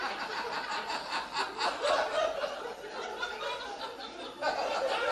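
Audience laughing at a joke: chuckles and laughter from several people in a room, rising again about three-quarters of the way through.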